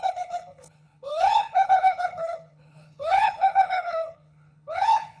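A witch's high-pitched cackling laugh in four bouts, each starting with a rising whoop and breaking into a fast ha-ha-ha; the last bout is still going at the end.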